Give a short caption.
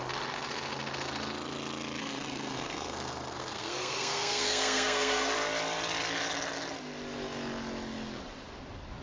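Two drag-race cars running hard down the strip, their engines revving up through the gears.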